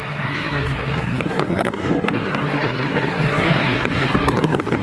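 Fireworks display: a steady hiss, joined from about one and a half seconds in by a fast run of sharp cracks and pops from bursting shells.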